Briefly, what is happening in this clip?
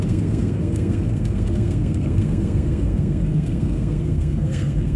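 Airliner cabin noise while rolling along the runway: a steady low rumble of the engines and the wheels on the concrete.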